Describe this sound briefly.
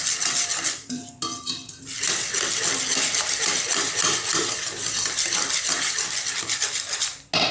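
Wire balloon whisk beating a thick egg-yolk batter in an enamel bowl: fast, continuous scraping and clinking strokes against the bowl, with a few short pauses.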